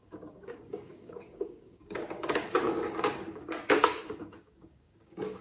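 Hard plastic model-kit deck sections being pressed and shifted into a ship hull by hand: a run of rubbing, scraping and small clicks and knocks, busiest and loudest from about two to four seconds in, then a few lighter knocks.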